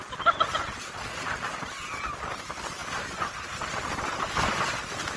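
Strong wind gusting and buffeting the microphone, with a tent's tarp flapping. Brief high calls come through near the start and near the end.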